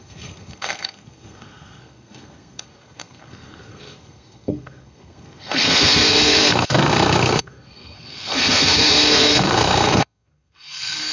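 Cordless drill-driver driving screws into plywood. A few light knocks and clicks come first, then the drill runs four times in the second half, each run a second or two of steady motor whine.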